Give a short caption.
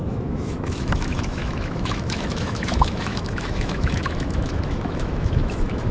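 Steady low wind noise on the microphone.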